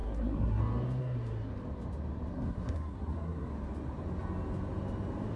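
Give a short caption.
Steady low rumble of a car driving, heard from inside the cabin.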